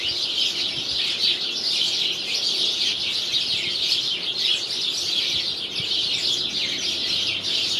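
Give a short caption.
A large flock of house sparrows chirping all at once in a dense, unbroken chatter.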